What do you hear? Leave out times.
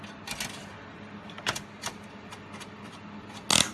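Handheld fiber laser welder welding 2.5 mm stainless steel.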